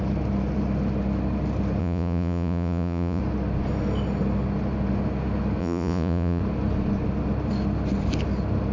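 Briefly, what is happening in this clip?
Satsuma-age fish cakes deep-frying in hot oil.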